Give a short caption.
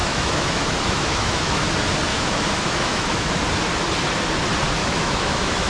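Steady roar of a tall waterfall, about 60 m high, crashing into its plunge pool.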